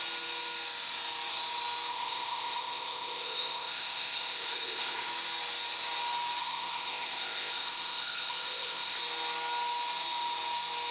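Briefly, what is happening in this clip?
Align T-Rex 450 Pro electric RC helicopter hovering, a steady high whine of the motor and gears over the hiss of the rotor blades.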